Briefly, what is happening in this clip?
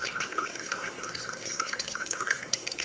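Brewed coffee trickling from a flannel drip filter into a ceramic mug: a thin stream with a continual patter of fine drips.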